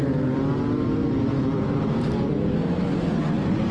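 Several off-road motorcycle engines running and revving together, their pitches overlapping and wavering up and down.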